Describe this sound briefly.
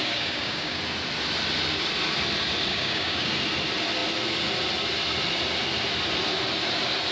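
Manual keg washer running, its pump humming under a steady, loud rush of water spraying inside the inverted cylinders.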